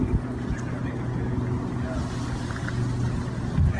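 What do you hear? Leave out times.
Steady low hum of a motor running in the background, with a few faint clicks.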